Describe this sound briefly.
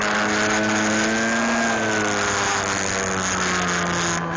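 Electric motor and propeller of a small radio-controlled FPV airplane running under power.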